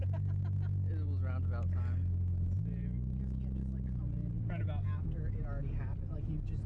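Engine and road noise inside a moving car's cabin, a low steady drone that shifts pitch about two and a half seconds in, with faint voices over it.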